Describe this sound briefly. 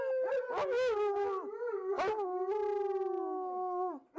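German shepherds howling in an excited welcome-home greeting.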